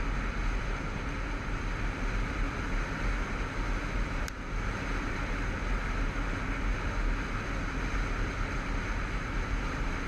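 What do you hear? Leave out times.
Motorcycle riding at road speed.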